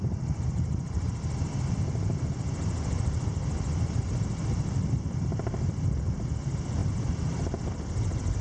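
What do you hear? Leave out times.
Helicopter rotor and engine noise, a loud steady rumble and whoosh with no let-up, as heard from aboard during flight.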